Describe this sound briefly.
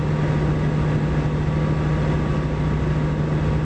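Single-engine light aircraft's engine and propeller droning steadily in flight, a constant low hum over an even rush of noise.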